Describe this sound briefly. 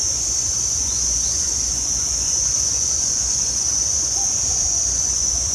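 Steady, high-pitched insect drone, like crickets calling, unbroken throughout.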